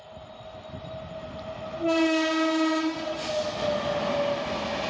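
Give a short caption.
The 16580 Shivamogga Town–Yeshwanthpur Intercity Express approaching and running past.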